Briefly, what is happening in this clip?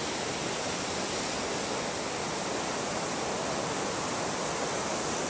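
Ocean surf breaking and washing up a sandy beach.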